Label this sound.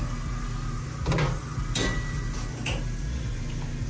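kitchenware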